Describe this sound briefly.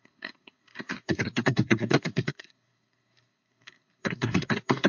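Typing on a computer keyboard.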